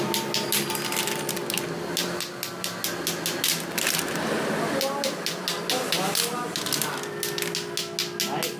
The store on the Kangle street 台南康樂街上商店 - Cleaning the clams
Cleaning the clams. 清洗與敲擊蛤仔
Tainan City, Taiwan, 10 March 2014